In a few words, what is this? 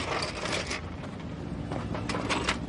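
hand tools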